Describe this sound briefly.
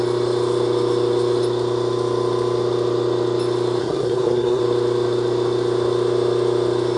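Slow-speed belt grinder running with a steady hum, with a 220-grit belt grinding the edge of a forged steel Pulaski axe head to raise a burr for sharpening.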